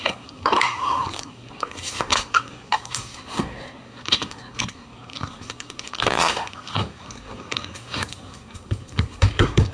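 Slime being squished and stretched by hand: irregular sticky clicks and squelches, with one louder, longer squelch about six and a half seconds in and a quick run of clicks near the end.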